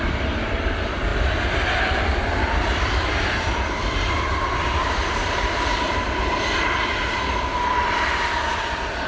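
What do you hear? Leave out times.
Airbus A321-231's two IAE V2500 turbofans at takeoff thrust during the takeoff roll.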